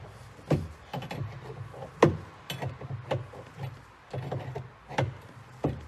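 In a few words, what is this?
wrench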